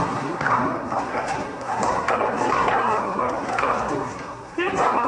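Rattan weapons and polearms striking shields and armour in a group melee: an irregular clatter of hollow knocks and thuds, with voices shouting over it.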